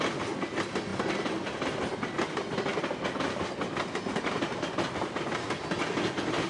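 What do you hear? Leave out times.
Freight train rolling past, its cars' wheels clicking over the rail joints in a steady, continuous rumble.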